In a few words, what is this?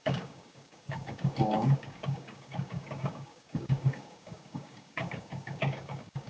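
keyboard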